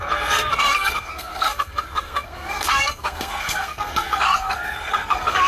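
Hen clucking on her nest in a run of short, wavering calls, a protest at a hand reaching in for her eggs; a few sharp taps sound alongside.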